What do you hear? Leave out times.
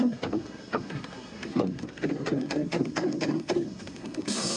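One-handed ratcheting bar clamp (quick-grip type) being squeezed tight, a long run of quick clicks from its trigger mechanism.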